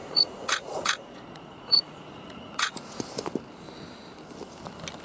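Two short high-pitched pips about a second and a half apart and several sharp clicks over a faint steady background.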